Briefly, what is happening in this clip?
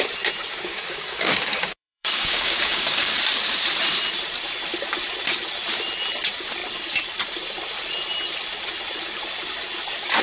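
Machete chopping at bamboo and undergrowth: about a dozen sharp cuts at irregular intervals.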